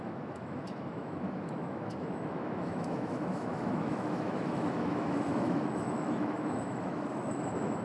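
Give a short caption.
Steady outdoor city background noise that slowly grows louder.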